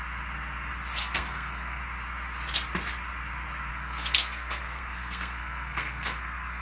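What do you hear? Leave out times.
Scissors snipping through a flat of rockwool starter cubes, cutting off single cubes: a string of short, soft, irregular cuts over a faint low room hum.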